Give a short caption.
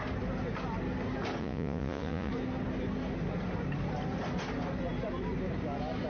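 A backhoe excavator's engine running steadily, with scattered knocks as its bucket digs into soil and rubble, over the voices of an onlooking crowd.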